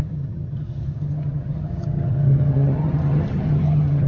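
Ford Ka+ 1.2 85 hp petrol engine, heard from inside the cabin, accelerating hard: the revs climb, dip briefly at a gear change a little over a second in, then climb again and dip at another shift near the end. The revs rise promptly with the throttle sharpened by a Pedal Sprint pedal controller set to sport mode.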